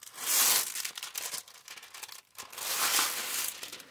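Clear plastic covering on a diamond painting canvas crinkling and rustling as hands handle it and pull it back, in two longer stretches with short crackles between.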